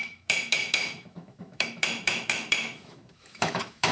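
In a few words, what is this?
hammer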